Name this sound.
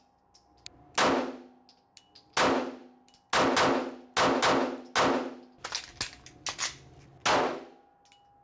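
pistol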